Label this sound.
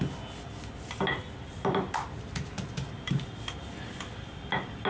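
rolling pin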